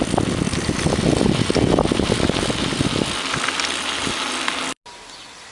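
Wind buffeting the microphone of a camera on a moving bicycle: uneven gusting and thudding noise. It cuts off suddenly about five seconds in, leaving a quiet outdoor background.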